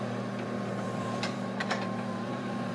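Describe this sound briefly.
Sumitomo SH210 excavator's diesel engine running steadily, its pitch shifting a few times as the hydraulics take load while it digs and swings, with a thin steady whine above it. Scattered sharp knocks and clatters of the bucket and soil striking the dump truck's bed.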